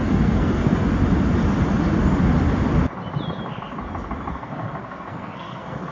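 Loud, steady outdoor rumble that cuts off abruptly about three seconds in, giving way to quieter background noise with two short high chirps.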